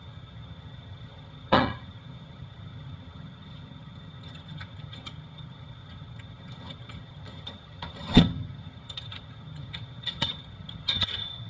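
Metal automatic-transmission parts knocking and clinking as they are handled and pulled apart during a teardown: a few sharp knocks, the loudest about two-thirds of the way in, and a run of lighter clicks after it. A steady low hum lies under them.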